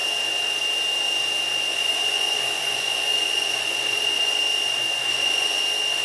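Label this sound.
CNC machine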